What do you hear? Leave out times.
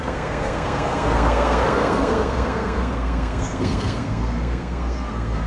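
Road traffic passing close by.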